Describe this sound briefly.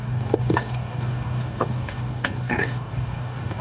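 Ceramic bowls and an earthenware pot being handled and set down.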